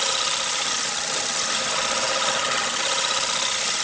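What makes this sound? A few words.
wood lathe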